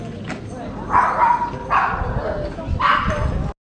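A dog barking three times, about a second apart.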